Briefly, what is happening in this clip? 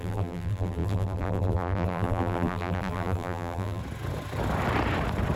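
Polaris Sportsman Big Boss 6x6 ATV's 570 cc single-cylinder engine running while the ATV drives slowly.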